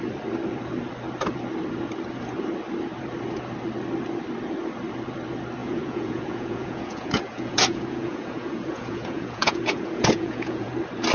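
A steady machine hum, with a few sharp clicks and taps in the last few seconds as the circuit board is picked up and handled.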